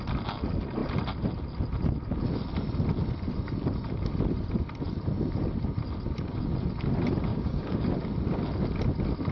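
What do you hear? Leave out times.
Wind buffeting and road rumble picked up by a handlebar-mounted action camera on a moving bicycle, a steady low rush with small irregular knocks from the bars jolting over the path.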